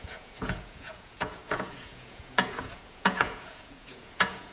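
A spoon stirring and scraping rice and tomatoes around a hot skillet, a scrape or knock about every second over a low sizzle as the rice toasts in the pan juices.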